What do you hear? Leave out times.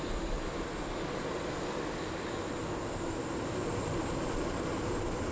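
Steady aircraft turbine noise on an airport apron.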